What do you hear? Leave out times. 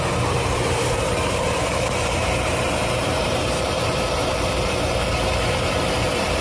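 Steady mechanical hum of running equipment.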